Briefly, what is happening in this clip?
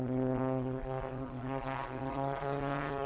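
Propeller engine of a Super Chipmunk aerobatic airplane in flight.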